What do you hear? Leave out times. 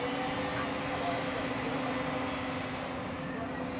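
Tracked JCB excavator's diesel engine running under load with a steady hum and whine from the hydraulics as the boom and bucket dig and swing.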